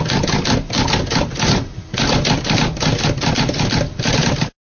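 Typewriter keys clacking in a quick, uneven run of keystrokes. There is a brief pause about two seconds in, then the typing resumes and stops about a second before the end.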